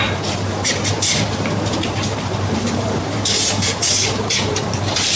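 Felt-tip marker drawing lines along a ruler on paper: a string of faint, short scratchy strokes, the loudest near the end.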